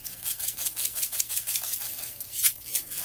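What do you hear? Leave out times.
Coarse sea salt pouring from a box into a plastic tub.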